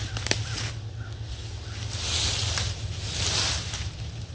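Dry leaves and pine needles rustling and crunching under footsteps and under a dead branch being pulled across the forest floor. There are a few light clicks near the start and two longer swells of rustling in the second half.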